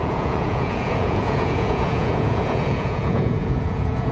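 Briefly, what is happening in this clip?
Passenger train coaches running past at close range: a steady, loud rumble of wheels on rails.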